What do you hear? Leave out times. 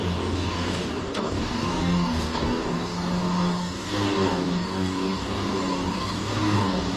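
Electric winch on the log trailer running under load, reeling in its cable to drag a log up to the log arch.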